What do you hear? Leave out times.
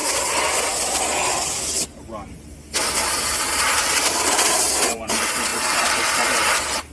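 Air-powered gravity-feed paint spray gun hissing as its trigger is pressed.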